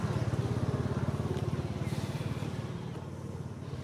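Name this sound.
engine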